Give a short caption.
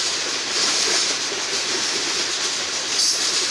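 Union Pacific coal train's cars rolling past steadily: a continuous rumble and rattle of steel wheels on rail, with irregular wheel clicks over the track.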